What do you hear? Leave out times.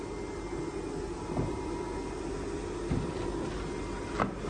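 Motor drive of a Polar 115 ED paper guillotine's automatic down loader running.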